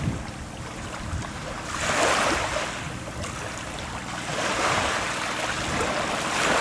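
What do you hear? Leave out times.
Steady hiss of wind and water.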